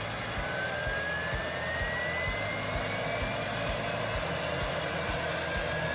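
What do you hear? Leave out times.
Lancair Evolution's PT6 turboprop engine running on the ground: a steady turbine rush over rapid low propeller pulsing, with a thin whine that rises slowly in pitch as the sound grows a little louder.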